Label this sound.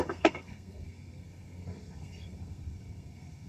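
knock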